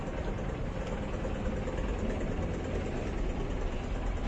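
Hero Xtreme 200 motorcycle's single-cylinder engine idling steadily in neutral, just filled with fresh engine oil.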